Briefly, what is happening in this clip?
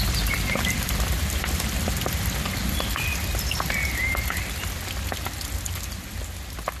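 Light rain: scattered drops ticking on hard surfaces over a steady low rumble, with short high chirps now and then.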